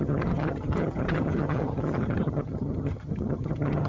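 Wind buffeting the microphone: a heavy, uneven rumble with gusty flutter.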